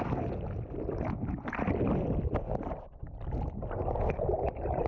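Sea kayak capsizing in surf: a rush of white water over the camera. About a third of half a second in, the sound turns muffled, a loud churning rumble as the camera goes under, with scattered knocks and clunks.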